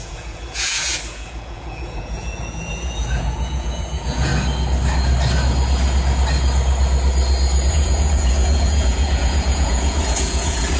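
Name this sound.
freight train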